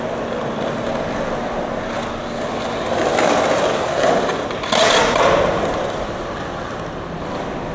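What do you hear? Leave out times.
Skateboard wheels rolling on concrete, with about half a dozen sharp clacks of the board striking the concrete at intervals.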